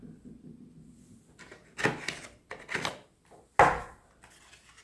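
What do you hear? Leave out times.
A white cardboard box and its black plastic packaging insert being handled and set down on a table: a series of irregular knocks and thunks.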